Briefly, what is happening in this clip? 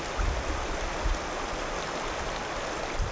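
Shallow, rocky mountain stream trickling over stones: a steady watery hiss.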